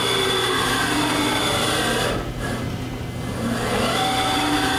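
Fadal VMC-15XT vertical machining center's X-axis servo drive moving the table, a whine whose pitch slides up and down over a steady low hum. It breaks off briefly about halfway through, then runs again.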